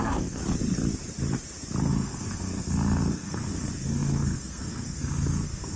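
House cat purring while relaxed and content, the low purr swelling and fading with each breath, about once a second.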